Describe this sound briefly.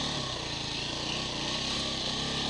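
KTM dirt bike engine running at low speed on a slippery trail, its revs rising and falling as the throttle is worked, over a steady rush of noise.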